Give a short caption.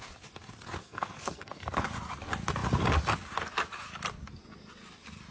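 Handling of a molded plastic DVD case and its paper inserts: scattered clicks, taps and rustling, with a few sharper clacks.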